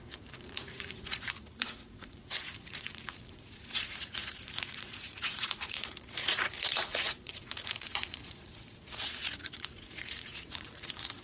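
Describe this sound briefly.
Ultra-clear crunchy slime with foam beads being squeezed and poked by hand, giving irregular crackling, popping crunches, with a few louder bursts now and then.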